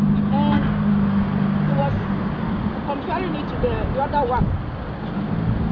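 A motor vehicle's engine running with a steady low hum that fades out about two seconds in, with scattered talking over it.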